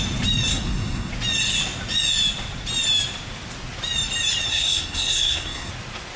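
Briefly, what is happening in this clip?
A bird gives short pitched calls again and again, several in quick succession, in clusters throughout.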